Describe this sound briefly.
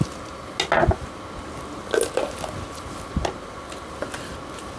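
Raw chicken being handled and pulled apart on a wooden butcher block: a few short, wet squishes and light knocks.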